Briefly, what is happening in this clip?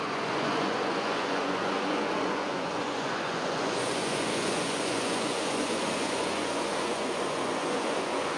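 Go-kart engines running loudly and steadily while driving on an indoor kart track.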